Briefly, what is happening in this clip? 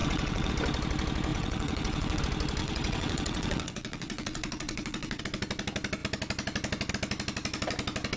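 1952 Wisconsin AHHD large single-cylinder, air-cooled gasoline engine running at low speed through a retrofitted muffler, driving a Devilbiss four-cylinder two-stage compressor pump, with a rapid, even knocking beat.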